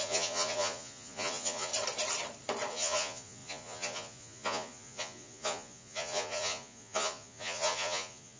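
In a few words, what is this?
frying pan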